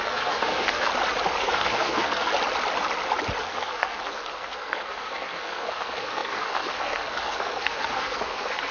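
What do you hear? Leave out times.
Steady rush of running water, like a spa spillover or fountain pouring into a pool.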